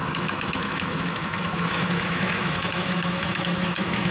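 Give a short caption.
Model railway train, a model of the Rhaetian Railway ABe 504 railcar with its carriages, running on layout track: a faint steady motor hum with irregular light clicks of the wheels over rail joints and points.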